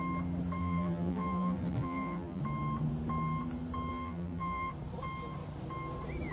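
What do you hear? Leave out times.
A heavy construction vehicle's engine running. A couple of clanks sound early on.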